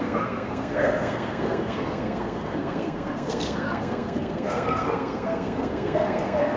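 Steady murmur of crowd chatter in a busy dog-show hall, with dogs yipping and whining at intervals over it.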